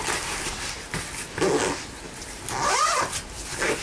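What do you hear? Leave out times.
Bags being packed by hand: fabric and nylon rustling and shifting in irregular bursts, with a zipper being drawn.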